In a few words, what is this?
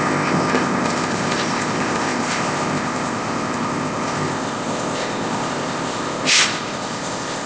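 fire engine pump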